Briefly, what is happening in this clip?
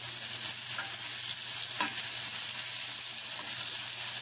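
Chopped onions and tomatoes sizzling steadily in hot oil in a stainless steel pan, stirred with a wooden spatula, with a few brief sharper scrapes along the way.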